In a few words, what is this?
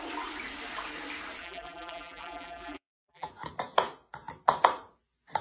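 water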